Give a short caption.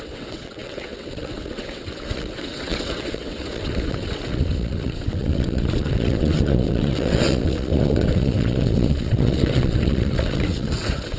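Mountain bike descending a rough dirt trail at speed: wind rushing over the camera's microphone, with frequent knocks and rattles from the bike running over the uneven ground.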